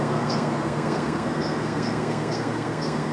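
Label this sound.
cricket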